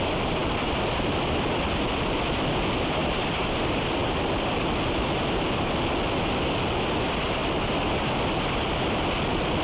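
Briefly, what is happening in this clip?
Steady loud hiss of static, even and unchanging, with no motor tone in it: the noise of an analog FPV video link's audio channel.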